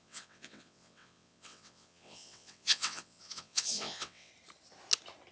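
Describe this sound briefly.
Plastic toy trains and track being handled by hand: irregular light clicks and clacks of hard plastic as the engines and tender are lifted and set back on the rails.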